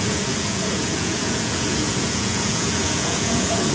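Steady background noise: a constant hiss over a low rumble, unchanging throughout.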